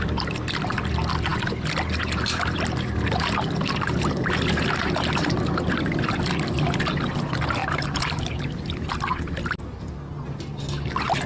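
Raw cow intestine being kneaded and rinsed by hand in a steel basin of water: busy, irregular splashing and sloshing. It eases off about nine and a half seconds in, leaving a couple of single splashes near the end.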